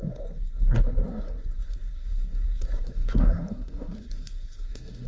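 Water sloshing and rumbling against an action camera held just under the surface, with two sharp knocks about two and a half seconds apart as the camera is handled.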